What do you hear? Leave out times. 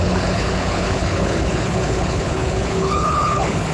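A coach's diesel engine hums low and loud as it passes close, over the steady hiss of tyres on a wet road.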